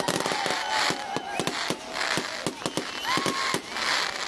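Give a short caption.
Fireworks going off at close range: a rapid, irregular string of sharp bangs and crackles.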